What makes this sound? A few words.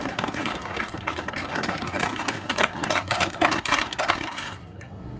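rattling screws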